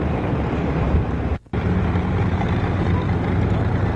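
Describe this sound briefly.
Propeller aircraft engines running as light planes taxi, a continuous drone broken by several brief silent gaps.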